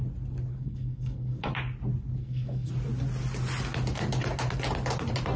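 Snooker balls: two sharp clicks as the cue strikes the cue ball and it hits the black, which is potted. About two seconds later comes a short patter of applause from a few spectators, about eight claps a second for two seconds.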